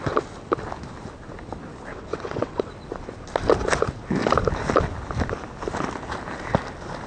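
Footsteps of people walking on rough ground: scattered steps and scuffs, heaviest about three and a half to five seconds in.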